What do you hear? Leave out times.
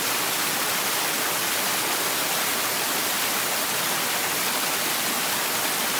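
A small garden stream running and splashing over rocks in a low cascade: a steady rush of water that stays even throughout.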